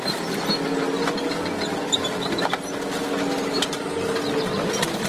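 A tank's engine droning steadily as its tracks climb onto and crush a minivan, with many sharp cracks and crunches of the van's body giving way.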